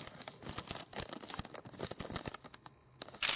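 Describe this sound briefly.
Clear cellophane bag crinkling and rustling, with light clicks of small chocolate pieces being handled.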